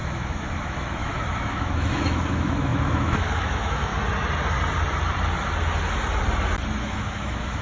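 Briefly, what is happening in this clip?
Steady outdoor background noise: a low rumble with a hiss over it. Its texture shifts a few times, at the cuts between clips.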